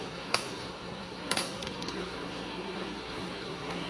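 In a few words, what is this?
wooden pieces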